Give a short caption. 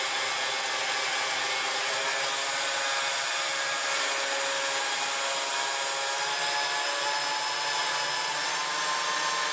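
Electric ducted fans of a radio-controlled Airbus A380 model running with a loud, steady whining hiss, several whines at slightly different pitches.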